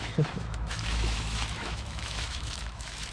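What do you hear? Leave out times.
Rustling and crackling of a parcel's packaging being cut open and pulled apart by hand, with a few sharp crinkles and scrapes over a steady low hum.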